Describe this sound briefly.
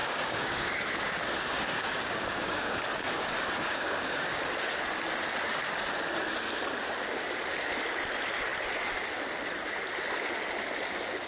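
Water rushing steadily over a beaver dam of mud and sticks, a small cascade splashing and gurgling into the stream below.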